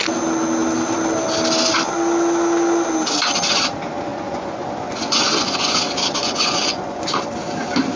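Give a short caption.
Steady hum of laundromat washers and dryers running, with scattered clicks and taps of typing on a laptop keyboard.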